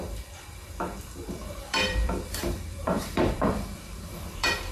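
Wooden spatula stirring cuttlefish in a wet sauce in a metal frying pan, with irregular knocks and scrapes of the spatula against the pan.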